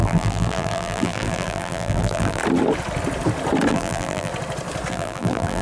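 Water sloshing and splashing in a plastic tub as hands work through it, over a steady low boat-engine hum. Two brief louder sounds come about two and a half and three and a half seconds in.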